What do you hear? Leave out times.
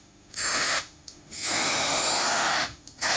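Aerosol lubricant spray hissing out of a can's straw nozzle in six bursts of differing length.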